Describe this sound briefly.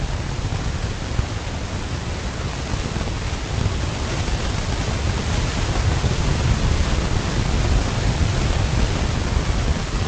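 Wind buffeting the microphone: a steady, even rush of noise with a heavy, fluctuating low rumble.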